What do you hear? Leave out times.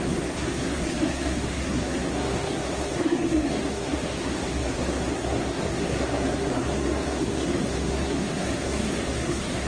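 A rotary carpet extraction machine working across carpet on its vacuum hose. It gives a steady whooshing suction noise over a low motor hum.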